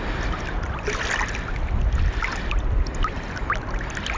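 Choppy shallow seawater lapping and trickling, with scattered small drips and splashes over a low rumble.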